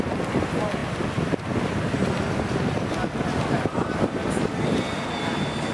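Steady, echoing din of an indoor swimming pool during a backstroke race: the swimmers' splashing with indistinct voices mixed in.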